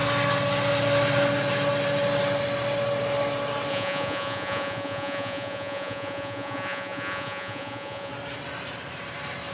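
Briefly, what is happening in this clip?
A departing GO Transit diesel push-pull train's running noise fades away.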